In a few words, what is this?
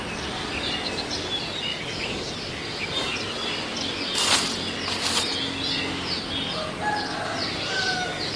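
birds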